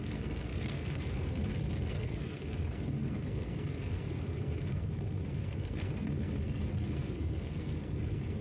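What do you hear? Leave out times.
Steady in-cabin noise of a car driving on a wet road: a low engine and tyre rumble with the hiss of tyres on wet tarmac and rain.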